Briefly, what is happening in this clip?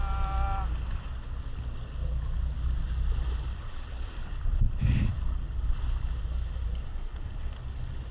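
Water splashing as a large tuna thrashes against the side of the boat, over a steady low rumble of wind on the microphone.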